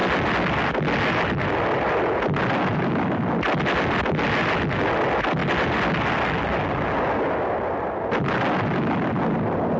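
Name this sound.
artillery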